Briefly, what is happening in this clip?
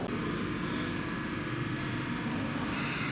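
Steady hum inside an airport automated shuttle-train car, its ventilation and equipment running with a constant low tone and a fainter high one.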